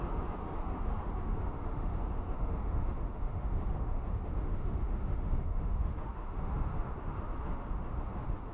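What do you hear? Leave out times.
Yamaha NMAX scooter under way at road speed: steady wind rush on the microphone with the scooter's single-cylinder engine running underneath.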